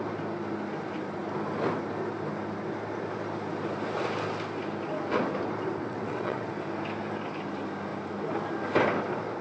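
Diesel engine of heavy demolition machinery running steadily, with a few knocks and crashes of debris, the loudest about eight and a half seconds in.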